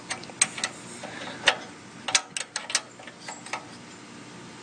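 Irregular sharp metallic clicks and taps from a hand wrench and small parts on the steel throttle and governor bracket of a Briggs & Stratton small engine, as the governor shaft clamp nut is worked on. There are about ten clicks, several close together, in the first four seconds.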